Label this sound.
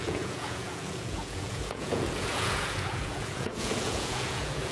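fireworks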